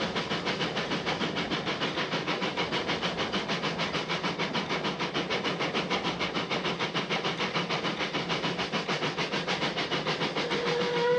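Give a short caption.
Narrow-gauge steam train running steadily with a fast, even pulse.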